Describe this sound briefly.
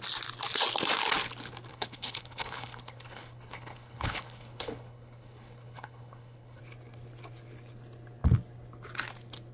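Foil hockey card packs being torn open and crinkled, in three bursts of tearing with quieter stretches between. Two sharp single taps come in the quiet stretches.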